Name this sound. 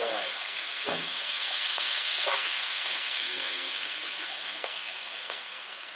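sizzling meat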